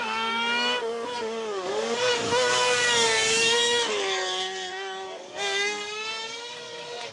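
Open tube-frame racing buggy's engine revving hard through a hairpin at a hill climb. Its high note dips and climbs again several times with throttle lifts and gear changes, then fades as the car drives off, with a few sharp cracks near the end.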